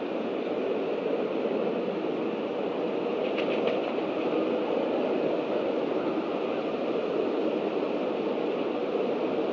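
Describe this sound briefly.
Steady, loud outdoor noise picked up by a nest-camera microphone, even throughout, with no distinct calls or knocks.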